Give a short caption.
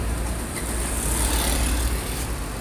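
Diesel trucks passing close by on a road, their engines running with a heavy low rumble and tyre noise.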